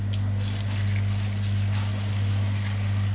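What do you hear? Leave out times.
Steady low electrical hum, with faint light ticks and rustles of salt being pinched between fingers and sprinkled over raw button mushroom caps.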